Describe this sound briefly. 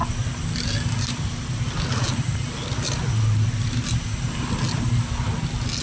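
Twisted cotton thread snapping as it plucks eyebrow hairs during threading.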